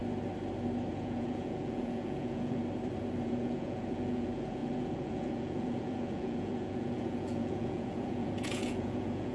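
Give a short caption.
Steady hum and hiss of a lit lampworking bench torch and the studio's fan or ventilation running while a thin glass rod is melted into a ring, with a few faint clicks of glass and tools.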